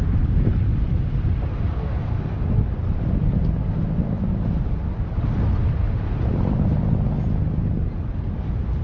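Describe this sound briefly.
Wind buffeting the microphone and water washing past as a small car ferry crosses the harbour, with its engine's steady drone underneath.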